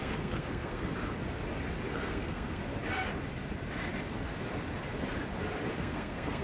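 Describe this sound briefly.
Norfolk Southern coal train's open-top gondola cars rolling past: a steady rumble of steel wheels on rail, with scattered clicks and clatter from the wheels and cars.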